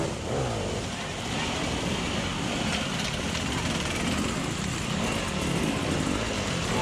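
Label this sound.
dirt bike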